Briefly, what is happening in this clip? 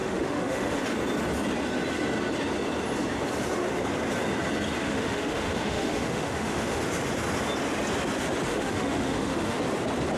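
Freight train of autorack cars rolling past close by: steel wheels on rail, with steady clickety-clack over the rail joints.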